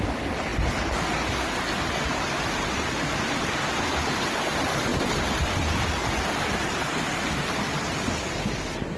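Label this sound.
stream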